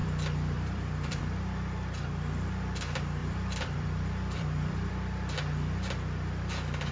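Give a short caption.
Arc welding on the bus's rusted steel underbody: crackling.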